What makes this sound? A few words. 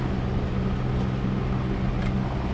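engine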